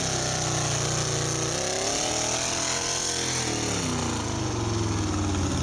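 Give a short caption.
Mud-bog truck engines revving hard at high throttle while running through a mud pit, the pitch climbing and dropping with the throttle.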